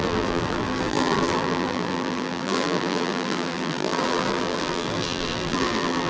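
Tennis rally on an indoor hard court: sharp pops of the ball off racquet strings and court, about six over a few seconds, ringing in the hall. The loudest pop comes about three and a half seconds in, a forehand struck close by. A steady hall noise runs underneath.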